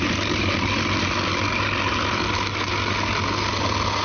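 Electric ice shaver running steadily, its blade grinding ice cubes that are pressed down by the hand lever. A constant motor hum under a loud grinding hiss.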